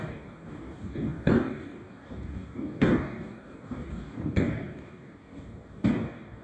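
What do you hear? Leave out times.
Repeated box jumps onto a wooden plyo box.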